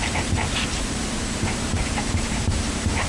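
Marker pen writing on a whiteboard: faint scratching strokes with a few light taps of the tip against the board.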